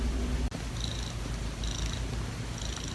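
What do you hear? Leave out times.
Domestic cat purring while it kneads a blanket.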